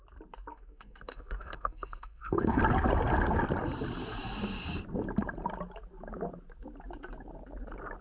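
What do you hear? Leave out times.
Underwater sound of a spearfisher moving through lake water.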